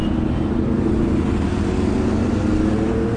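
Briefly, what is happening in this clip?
Motorcycle engine running steadily at cruising speed, heard from on the bike, with wind and road noise.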